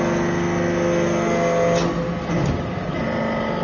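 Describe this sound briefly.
Hydraulic briquetting press running.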